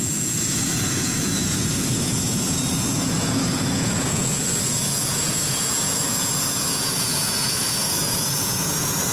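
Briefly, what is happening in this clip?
Modified pulling tractor with three gas-turbine engines running at full power down the track, a loud roar topped by a steady high turbine whine.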